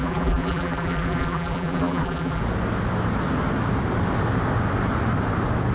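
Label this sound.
traffic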